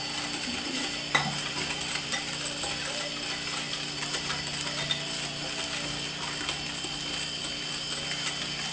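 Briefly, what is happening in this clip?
Wire whisk beating a thick, whipped mixture of instant coffee, sugar and hot water in a bowl by hand: continual soft scraping with small clicks of the wires against the bowl, over a steady low hum.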